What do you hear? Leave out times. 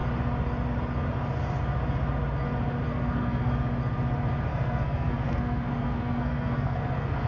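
EMD F40PH-3 diesel-electric locomotive running steadily, a loud, even engine drone with a stack of steady tones.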